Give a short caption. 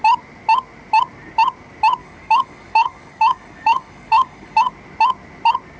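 White-breasted waterhen calling.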